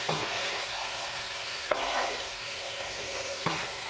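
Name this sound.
stirring pan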